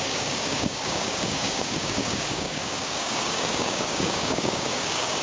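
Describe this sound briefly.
A tall waterfall pouring down a cliff, a loud steady rush of falling water, swollen after days of rain.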